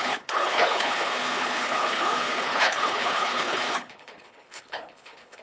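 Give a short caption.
A cheap battery-powered electric winch lifting a log on tongs, its motor running in three separate runs.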